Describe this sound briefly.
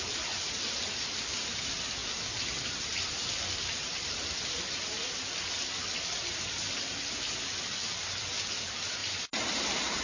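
Heavy downpour: dense raindrops pattering and splashing on wet concrete, tiles and puddles in a steady hiss.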